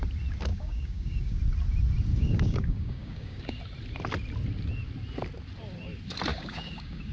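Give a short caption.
Wind rumbling on the microphone and sea water lapping and slapping against an inflatable boat's hull, with scattered sharp clicks and knocks.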